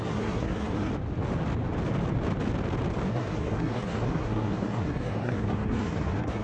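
Wind buffeting the microphone of a helmet-mounted action camera on a fast mountain bike descent, over the steady rumble of knobby tyres rolling on a dirt singletrack, with short rattles and knocks as the bike goes over bumps.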